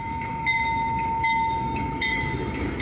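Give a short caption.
A pair of GE C36 diesel-electric locomotives rolls past slowly.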